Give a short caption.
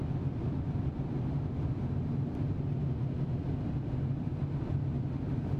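Steady low drone of a car's engine and tyres on the road, heard from inside the cabin while driving at speed.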